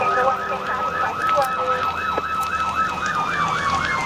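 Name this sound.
siren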